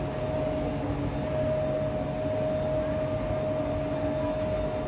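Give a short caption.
SBB Re 460 electric locomotive moving off with its train, giving a steady high electrical hum over the low rumble of the rolling train.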